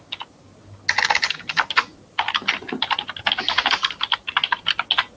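Typing on a computer keyboard: irregular runs of quick, quiet keystrokes with short pauses between them.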